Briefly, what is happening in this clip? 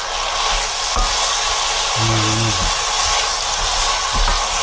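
Gochujang sauce sizzling in hot oil in a frying pan as shredded dried pollack is stirred through it with a wooden spatula. A steady sizzle runs throughout, with a few knocks of the spatula against the pan.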